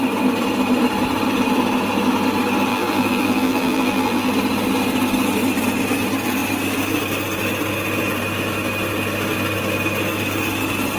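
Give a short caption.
Baba domestic flour mill (atta chakki) running steadily, its electric motor humming as it grinds wheat into flour, working again after repair.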